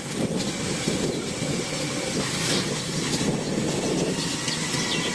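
Wind buffeting the microphone while riding along a road, with steady vehicle and road rumble underneath.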